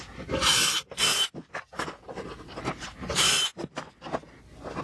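Cordless drill boring pocket holes through a Kreg pocket-hole jig into the end of a wooden board: two bursts, each about a second long, of the step bit cutting wood, with a steady whine from the drill.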